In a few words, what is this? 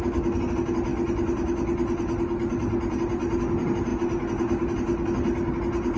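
fuel pump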